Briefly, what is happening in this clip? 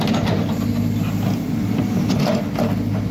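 Hidromek backhoe loader's diesel engine running steadily under digging load, with frequent short knocks and clanks from the backhoe arm and bucket working through dirt and stones.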